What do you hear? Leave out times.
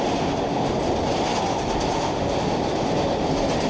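Empty double-stack intermodal well cars of a freight train rolling past on steel wheels: a loud, steady rumble with a repeated clack of the wheels on the rail.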